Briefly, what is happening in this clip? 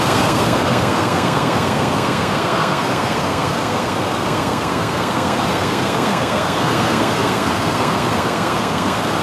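Heavy ocean surf breaking on a rock shelf and whitewater pouring across and off the rocks.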